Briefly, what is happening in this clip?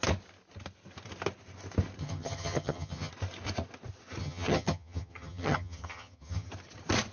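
A large cardboard shipping box being torn open by hand.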